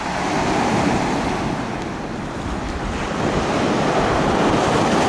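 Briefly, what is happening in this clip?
Small waves breaking and washing up a sandy beach.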